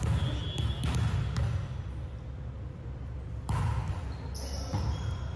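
A volleyball struck hard with a sharp slap about three and a half seconds in, echoing in the gymnasium, with a few lighter knocks before it and short high squeaks after it.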